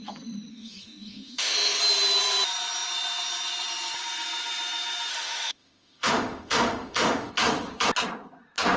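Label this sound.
hammer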